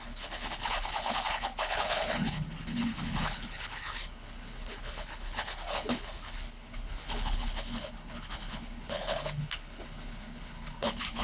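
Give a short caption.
Graphite pencil scratching on sketchbook paper: faint, irregular drawing and shading strokes.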